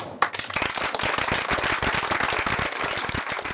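Audience applauding at the end of a talk: a couple of single claps, then steady clapping from many hands starting about half a second in.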